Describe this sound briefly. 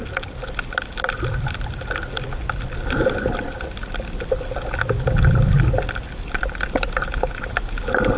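Muffled underwater sound of shallow seawater heard through an action camera.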